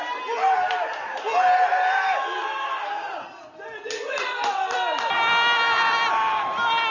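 A small group of men shouting and cheering in a room, celebrating a goal, with a few sharp slaps or claps about three and a half to four and a half seconds in. In the last few seconds the yelling gives way to a steady, held tone.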